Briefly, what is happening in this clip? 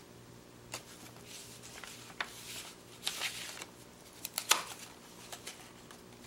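Paper envelope rustling as a folded paper pop-up card is slid out of it, with several sharp paper snaps and clicks.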